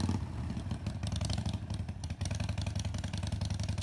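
Harley-Davidson Sportster 883's air-cooled V-twin running at low revs through its exhaust, with a steady, even pulse. It is a little louder in the first half second, then settles.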